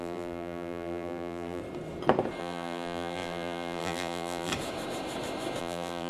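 Steady hum of running bench equipment, with one sharp click about two seconds in. Near the end come a few light ticks and faint, quick rubbing strokes as a cotton swab is wiped over the circuit board's solder pads.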